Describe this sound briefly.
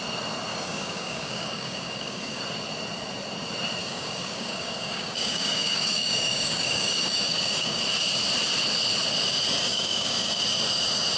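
F-16 fighter jet engines running on the ground: a steady, high turbine whine made of several tones over a jet rush.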